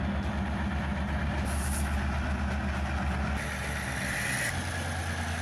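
Diesel locomotive engine running close by as the locomotive rolls slowly alongside, a loud, deep, steady throb whose note shifts about four and a half seconds in. A short hiss comes about one and a half seconds in and a longer one about three and a half seconds in.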